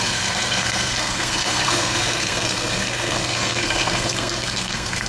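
Chicken broth pouring from a can in a steady stream, splashing into a stainless steel pot of chicken and vegetables; it eases a little near the end.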